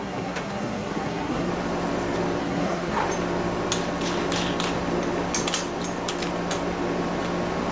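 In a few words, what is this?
tool handling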